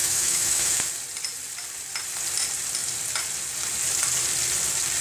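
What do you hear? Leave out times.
Onions, garlic and cashews sizzling in hot oil in a kadai, stirred with a steel slotted spatula that clicks and scrapes against the pan.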